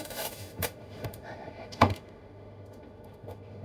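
Paper wrapper of a chocolate-topped ice cream cone being peeled off and crinkled by hand, with a few sharp crackles, the loudest about two seconds in.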